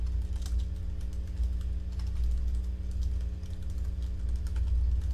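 Typing on a computer keyboard: a quick, irregular run of key clicks over a steady low electrical hum.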